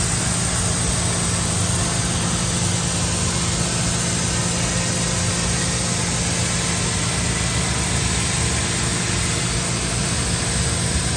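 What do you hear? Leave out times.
Pressure washer spraying a jet of water onto a carpeted minivan floor mat: a steady hiss, with the pressure washer's motor humming underneath.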